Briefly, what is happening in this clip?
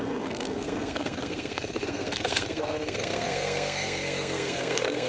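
On-board riding noise from a bicycle-mounted camera in city traffic: steady wind and road rumble with a constant low hum and scattered clicks and knocks from the road surface.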